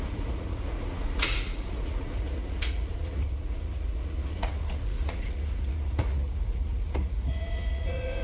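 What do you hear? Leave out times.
Metro train running, heard from inside the carriage: a steady low rumble with a few sharp clicks and knocks.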